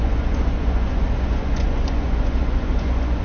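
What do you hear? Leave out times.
A car engine idling steadily: an even, low hum that does not change.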